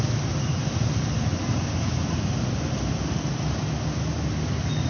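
Steady low rumble of background noise, even throughout, with no distinct sound from the monkey.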